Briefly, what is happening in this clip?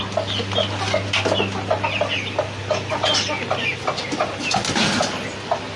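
Chickens, hens and a rooster, clucking, mixed with many short, quick chirps from other caged birds. A steady low hum runs underneath.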